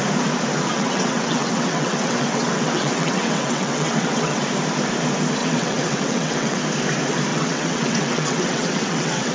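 Steady rush of moving water from a large aquarium's filtration and water circulation.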